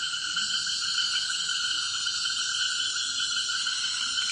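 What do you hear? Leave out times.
Night chorus of frogs and insects: a steady, dense layering of continuous calls at several pitches, with no pause.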